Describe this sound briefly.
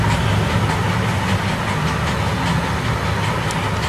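Steady low rumble of background noise, like distant traffic or an idling engine, with a few faint light ticks.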